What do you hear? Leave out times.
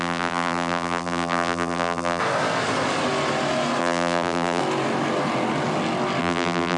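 Stock Eliminator drag race car engines running loudly.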